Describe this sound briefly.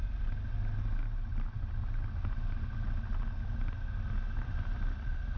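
ATV engine running at a steady riding pace along a dirt trail, with a heavy low rumble and no big revs.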